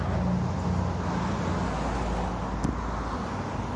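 Road traffic on a busy street: car engines running and tyres on the road, a steady low engine hum that eases off in the second half, with one short tick near the end.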